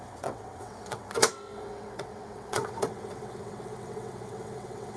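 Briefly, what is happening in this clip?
Cossor CR 1603A reel-to-reel tape recorder's piano-key controls clicking.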